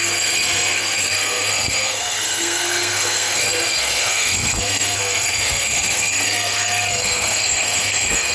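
Electric chainsaw-chain sharpener running with its abrasive stone grinding through the rivets of a saw chain link to remove it: a steady motor hum under the grinding of steel, with two brief knocks.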